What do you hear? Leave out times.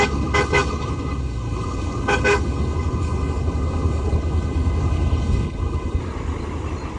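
A vehicle horn sounds in a quick run of short toots.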